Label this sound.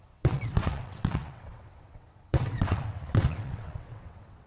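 fireworks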